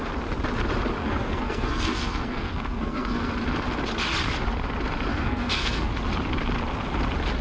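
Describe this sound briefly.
Wind buffeting the microphone and tyres rolling over a dirt trail as a mountain bike is ridden along at speed, with about ten sharp rattles and knocks as the bike hits bumps.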